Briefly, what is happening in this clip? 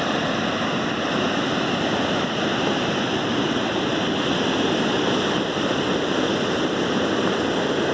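Waterfall rushing steadily.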